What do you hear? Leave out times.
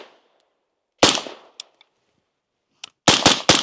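Suppressed gunfire from an LMT 12.5-inch SPECWAR mid-gas AR rifle fitted with an Irregular Defense Hesychia SIXK suppressor, heard from a chest-mounted mic on the shooter.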